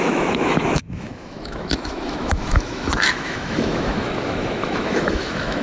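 Shallow river rushing over rocks, with a louder rushing that cuts off suddenly about a second in, then a handful of sharp clicks and knocks close to the microphone over the next couple of seconds.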